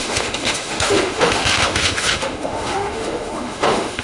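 Rustling with scattered clicks and knocks, the sound of things being handled and packed up at the end of a lecture.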